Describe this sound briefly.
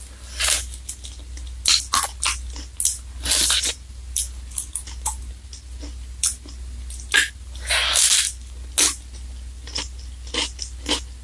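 Close-up biting and chewing of a Glico Wings J.Cone Black & Pink ice cream, its black wafer cone crunching in irregular bites, with a few longer crunching stretches.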